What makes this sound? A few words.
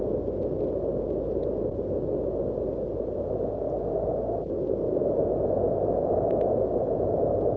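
wind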